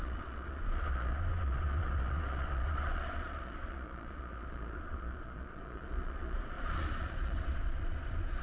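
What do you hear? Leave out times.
Wind rushing over the microphone of a paraglider pilot's camera during a winch-tow climb.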